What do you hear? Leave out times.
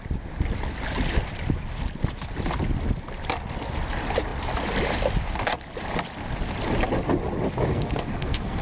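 Wind buffeting the microphone in gusts, with scattered light knocks, clicks and rustles as the folding kayak's seat, straps and buckles are handled.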